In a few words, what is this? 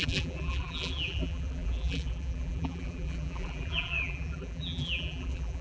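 bird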